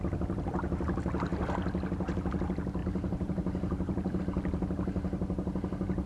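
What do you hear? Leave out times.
Steady low drone of an engine running at an even speed, with a few faint scattered clicks over it.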